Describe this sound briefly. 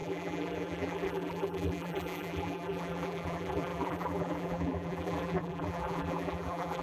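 Indian Railways passenger coaches passing at speed through a station without stopping: a steady loud rush of wheels clattering over the rails.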